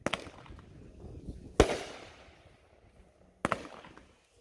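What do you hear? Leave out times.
Aerial fireworks bursting overhead.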